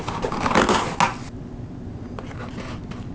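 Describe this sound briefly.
Packing tape on a cardboard box being slit with a thin metal pick and torn open, in scratchy bursts and clicks.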